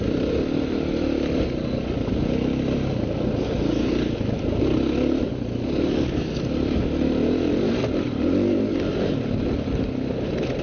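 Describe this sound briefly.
Dirt bike engine, heard from on the bike while it is ridden around a motocross track. The engine note keeps rising and falling as the rider opens and closes the throttle and shifts through the corners.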